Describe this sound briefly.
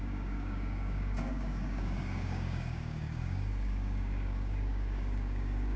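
Kubota compact tractor's diesel engine running steadily.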